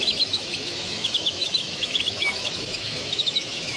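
Caged show finches (goldfinches, canaries and their hybrids) chirping, with many short, high notes overlapping and scattered through the whole stretch.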